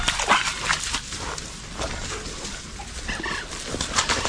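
Beagles yelping in short, repeated cries as they work a rabbit's scent, over crackling and rustling close by.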